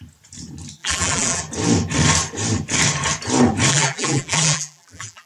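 Hand saw rasping through a dry fatwood branch in quick back-and-forth strokes, about three a second, starting half a second in and stopping shortly before the end.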